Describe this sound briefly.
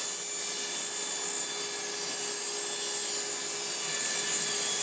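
Electric mobile band sawmill (R100) cutting lengthwise through a log: the band blade saws steadily through the wood with an even, continuous rasp, and a steady hum runs under it.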